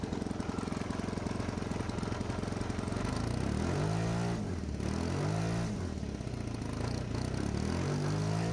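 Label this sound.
model airplane engine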